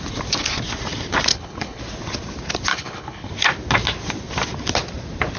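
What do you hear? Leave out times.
Paper pages of a journal being turned and handled by hand, with scattered soft rustles, crinkles and page flicks.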